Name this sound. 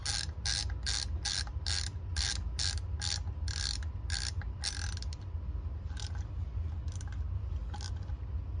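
ratchet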